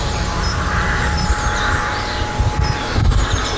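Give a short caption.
Birds calling in the early morning.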